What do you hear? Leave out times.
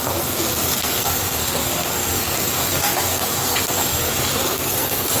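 Vegetables sizzling in a frying pan as chunks of daikon, carrot and konnyaku are tipped in, with sharp clicks as pieces land.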